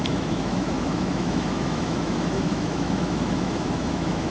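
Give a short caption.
Steady low rumble of a car engine idling.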